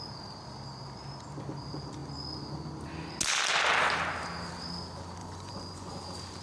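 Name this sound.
rifle shot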